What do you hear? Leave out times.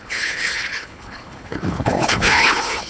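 Lions snarling in short harsh bursts.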